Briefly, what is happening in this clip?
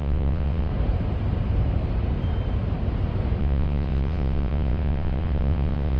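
Steady low rumble and hum of the cruise ferry Gabriella's engines as she moves slowly past.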